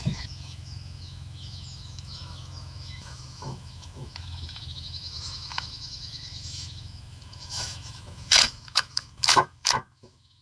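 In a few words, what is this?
airsoft pistol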